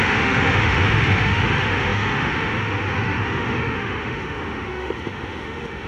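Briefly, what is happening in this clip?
Jet engines of an Airbus A350 airliner (Rolls-Royce Trent XWB) on its landing rollout on a wet runway.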